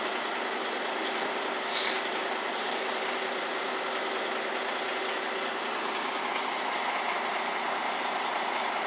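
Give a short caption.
Heavy-duty tow truck's diesel engine running steadily, with a few short hisses of compressed air from its air system.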